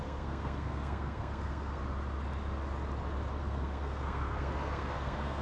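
Steady road traffic noise: a constant low rumble with an even hiss over it.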